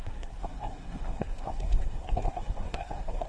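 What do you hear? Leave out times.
Muffled gurgling and bubbling of water heard through a camera held underwater while snorkelling over a coral reef.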